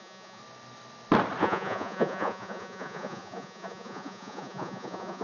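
Thunderclap from a lightning strike about 1000 feet away: a sudden sharp crack about a second in, then crackling, rolling thunder that carries on over a steady hiss.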